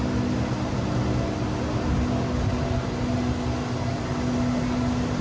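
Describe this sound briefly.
Steady mechanical hum.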